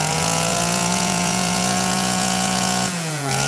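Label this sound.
brush cutter engine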